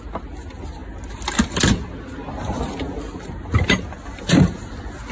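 Used metal outboard and jet ski parts knocking and clanking as they are handled and shifted in a pile, with a loud knock about two seconds in and three more near the end.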